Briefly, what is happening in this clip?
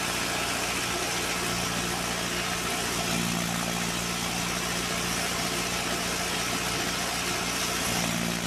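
Mahindra Arjun 555 diesel tractor driving a Hamidi wheat thresher, engine and threshing drum running steadily under load. Its low hum fades and swells a few times as the thresher is fed.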